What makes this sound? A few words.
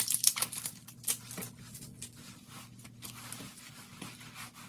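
plastic wrapping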